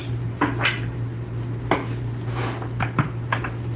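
A deck of oracle cards being shuffled and handled: several short, soft snaps of the cards spread through, over a steady low hum.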